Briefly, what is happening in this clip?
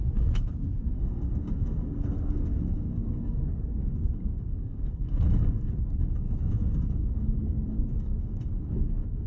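Cabin sound of a 2022 Ram 2500 Power Wagon driven fast on a dirt trail.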